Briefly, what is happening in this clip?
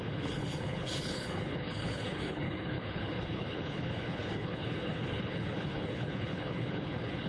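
Loaded 3'6" narrow-gauge iron-ore hopper wagons rolling past with steady rumble and wheel squeal.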